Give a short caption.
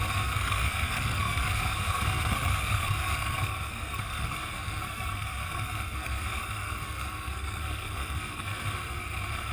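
Motorcycle at highway speed: steady wind rush buffeting the microphone, with engine and road noise underneath.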